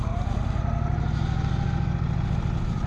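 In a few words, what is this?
motorcycle engine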